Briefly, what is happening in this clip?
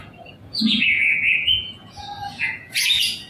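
Songbirds chirping and calling in short bursts.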